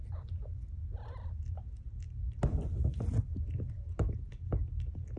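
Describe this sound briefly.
Mother cat licking a wet newborn kitten clean.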